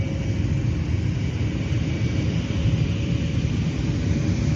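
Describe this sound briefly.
Airliner jet engines on the takeoff roll.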